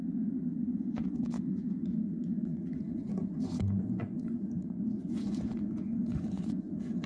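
Handling noise from a handheld recording device: scattered faint clicks and one sharp knock about three and a half seconds in, over a steady low hum.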